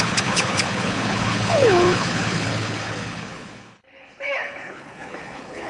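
A dog gives one short whine that falls in pitch about two seconds in, after a few quick clicks, over a steady hum. After a cut near the middle, voices come in.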